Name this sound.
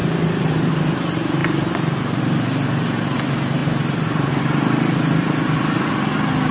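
engine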